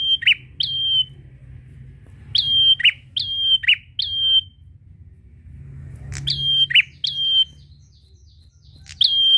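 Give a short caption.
Caged tailorbird (prenjak) calling loudly and persistently: sharp, downward-sliding notes in quick bursts of two to four, with short pauses between bursts.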